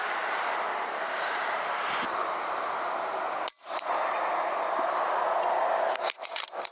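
Steady background hiss and hum, broken by a sharp click about three and a half seconds in where the sound briefly cuts out, then a quick run of sharp clicks with short dropouts between about six and seven and a half seconds.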